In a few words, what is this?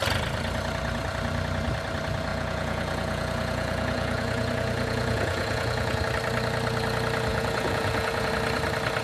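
tractor engine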